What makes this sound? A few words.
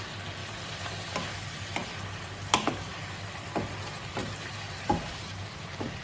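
stir-fry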